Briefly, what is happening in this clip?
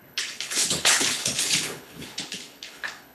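Cats chasing and batting small glitter toy balls across a hard floor.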